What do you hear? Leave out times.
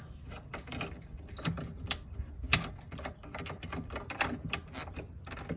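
Hand ratchet wrench clicking in irregular runs of quick, sharp ticks as a fastener is turned.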